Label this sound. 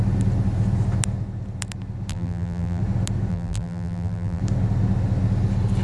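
car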